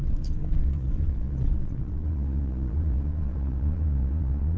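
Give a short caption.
A car driving, with a steady low rumble of engine and road noise that swells and eases, and a few faint clicks and knocks.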